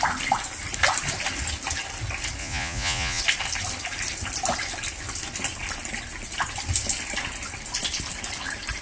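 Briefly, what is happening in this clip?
A small stream of water trickling and dripping over rocks, with many small splashy drips.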